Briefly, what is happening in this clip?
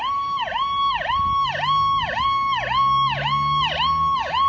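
Emergency vehicle siren on an ambulance supervisor's SUV, cycling quickly.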